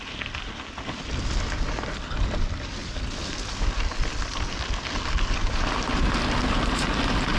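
Bicycle tyres crackling over a gravel trail, with wind buffeting the microphone; the low wind rumble picks up about a second in.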